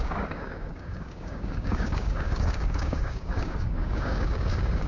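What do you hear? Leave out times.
Downhill mountain bike being ridden fast: a steady rush of wind and tyre noise with frequent knocks and rattles from the bike over rough ground.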